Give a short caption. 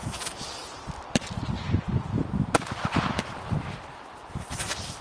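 Zeus Fireworks 'Zeus' barrage cake from the Mini Gods pack firing.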